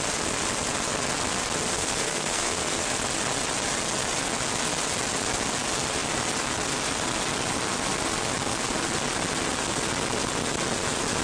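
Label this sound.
steam locomotive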